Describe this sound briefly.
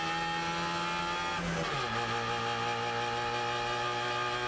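Rally car engine heard from inside the cabin, pulling hard with its pitch climbing.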